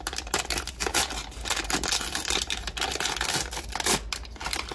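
Small plastic surprise packets of a Barbie Color Reveal set being torn open and crinkled by hand: a string of irregular crackles and clicks.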